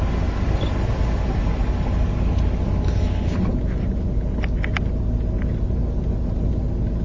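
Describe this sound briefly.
Steady low rumble of a car driving slowly along a flooded street, heard from inside the cabin.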